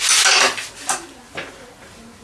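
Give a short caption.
Metal clicks and clinks as a bicycle front wheel is fitted into its fork and handled at the hub.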